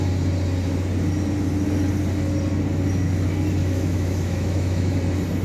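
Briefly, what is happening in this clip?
Diesel engine of a JCB tracked excavator running steadily under working load while its hydraulic boom and bucket move, the engine note rising and dipping a little.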